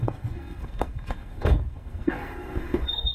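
Wooden cabinet door being opened by hand: several sharp clicks and knocks from its latch and panel.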